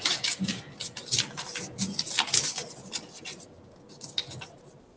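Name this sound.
scissors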